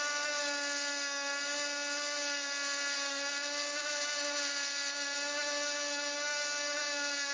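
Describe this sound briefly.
MIG welding arc on aluminium from a water-cooled spool gun. After a steady hum.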